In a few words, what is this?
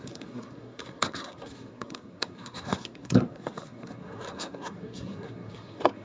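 shrink wrap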